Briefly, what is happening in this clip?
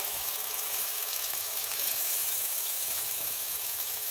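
Pork slices sizzling in hot sunflower oil in a frying pan as they are laid in one after another.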